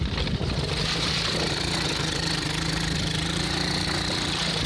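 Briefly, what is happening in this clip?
Small off-road vehicle engine running steadily while riding, its note shifting a little, with a few brief dips.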